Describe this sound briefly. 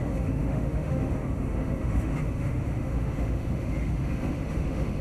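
Steady low rumble of a moving diesel train, the NS 600-class shunting locomotive hauling its carriages, mixed with the running noise of the vehicle pacing it along the road.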